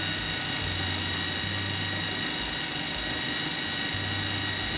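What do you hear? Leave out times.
Food processor motor starting abruptly and spinning up, running with a steady high whine as it blends a thick dough mixture.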